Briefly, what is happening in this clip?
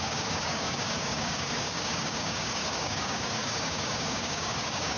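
Water pouring steadily from overhead waterfall shower rails and curved spout pipes, splashing into a spa pool: a constant, even rush of falling water.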